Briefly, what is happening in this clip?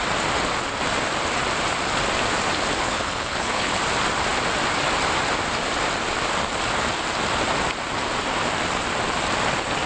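Heavy rain pouring steadily, an even, dense wash of sound with no let-up.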